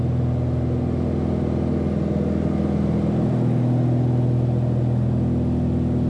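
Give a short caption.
Engines of a small twin-engine propeller aircraft, heard from inside the cabin, giving a loud, steady drone.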